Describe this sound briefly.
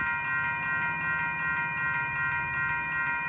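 Railroad grade-crossing warning bell starting up suddenly and ringing with rapid, steady repeated dings, over the low rumble of an approaching diesel commuter train.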